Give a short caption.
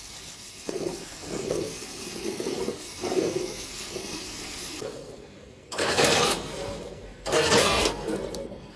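Automatic popping boba packing machinery running.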